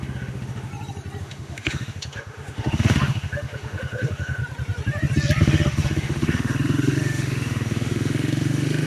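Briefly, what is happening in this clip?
Motorcycle engine running steadily as the bike rides a dirt track and fords a shallow stream.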